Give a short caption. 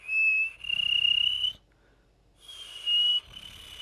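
A person's mouth whistle, demonstrating the move from a plain inward whistle into the uvula ('hummingbird') whistle, with the uvula adding a flutter to the tone. The high whistled tone comes in two stretches.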